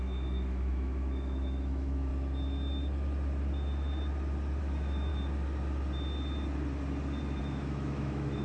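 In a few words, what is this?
concrete mixer truck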